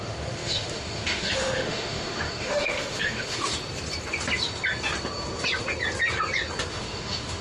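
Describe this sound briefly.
A small flock of chickens clucking and chirping in short calls, with wings flapping now and then and scattered sharp clicks and knocks.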